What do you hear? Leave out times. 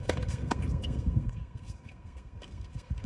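Tennis racket strikes.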